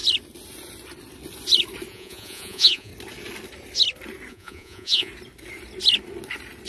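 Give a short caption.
Milk squirting from a cow's teats into a partly filled metal pail during hand milking.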